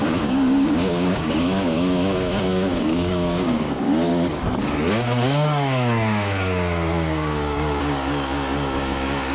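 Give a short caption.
Enduro dirt bike engine running hard, its pitch rising and falling again and again as the throttle is opened and closed, with a few stretches of steadier running in between.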